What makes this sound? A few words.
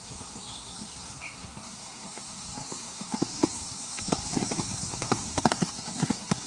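horse hooves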